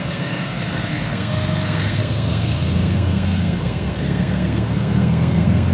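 A steady low mechanical hum under an even hiss, getting a little louder about a second in.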